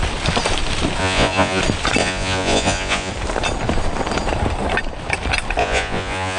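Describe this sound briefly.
Belgian draft horse at work skidding logs through the woods: its hoof steps and an irregular scatter of knocks and clicks.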